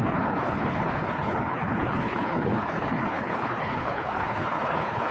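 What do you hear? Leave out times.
Boeing 737-800's CFM56-7B turbofan engines heard from a distance as the airliner lands.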